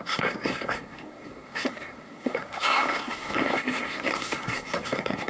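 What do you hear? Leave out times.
Paper pages of a picture book being turned by hand.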